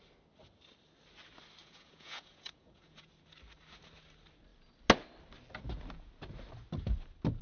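Rustling and small clicks of head nets and work gloves being put on, then one sharp slap about four and a half seconds in, followed by several heavy footsteps on forest ground and debris.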